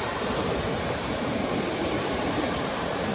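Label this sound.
ocean waves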